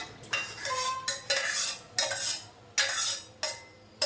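Spoon scraping the inside of a stainless steel saucepan to pour thick milk-and-sago pudding into a steel bowl. It comes as a series of short scrapes, roughly two a second.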